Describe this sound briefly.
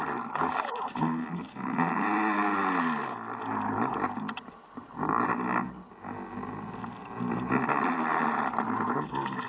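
Heard underwater.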